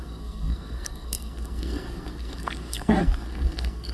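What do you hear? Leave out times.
A person chewing a mouthful of mac and cheese, with irregular small mouth clicks.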